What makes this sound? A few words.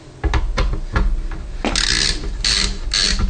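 screwdriver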